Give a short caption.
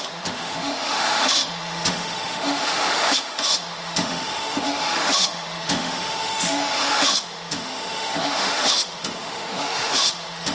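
Anyang 25-ton hydraulic forging press at work on a red-hot steel bar: the pump motor runs with a steady whine, its low hum swelling and easing as the ram cycles.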